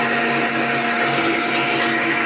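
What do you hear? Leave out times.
Xtreme juicer/blender motor running at a steady pitch, grinding green chillies, garlic and ginger with a spoonful of yogurt into a paste.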